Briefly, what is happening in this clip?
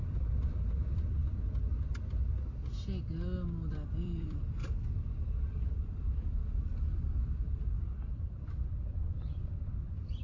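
Steady low rumble of a car's engine and tyres heard from inside the cabin while driving.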